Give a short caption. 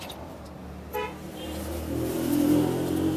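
Road traffic going by.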